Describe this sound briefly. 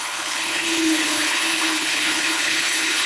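Angle grinder cutting through the steel casing of a fridge compressor. It runs continuously.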